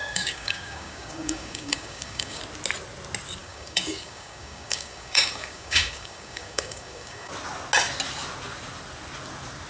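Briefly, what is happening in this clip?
Metal fork clinking and scraping against a ceramic bowl while mashing ripe bananas: a string of light, irregular clicks.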